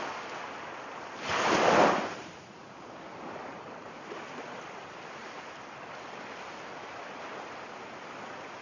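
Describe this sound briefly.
Ocean surf.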